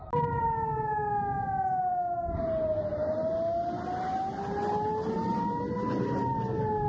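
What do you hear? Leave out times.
Civil-defence rocket-alert siren wailing in a slow rise and fall.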